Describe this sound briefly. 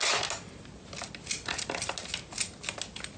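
A bonsai root rake combing through an Eleagnus root ball, scraping the roots and knocking loose compost and pozzolan grit that rattles down into the pot below. The strokes are irregular.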